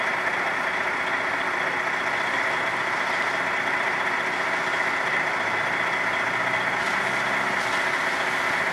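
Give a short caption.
A truck's engine idling steadily.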